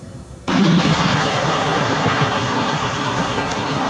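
Jet airliner engines running: a steady noise with a low rumble that cuts in abruptly just under half a second in, after faint background sound.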